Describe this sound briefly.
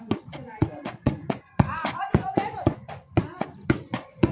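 Football being juggled with the feet: a quick, steady run of light taps as the ball is kept off the ground, with voices talking in the background.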